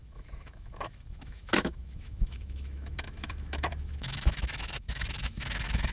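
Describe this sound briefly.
Hand scrubbing of a cast-metal electric water pump part with an abrasive, cleaning it back to bright metal. A few knocks and handling clicks come first.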